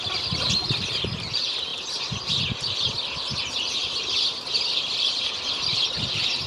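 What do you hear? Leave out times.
Small garden birds chirping and twittering continuously, a dense chorus of short high calls.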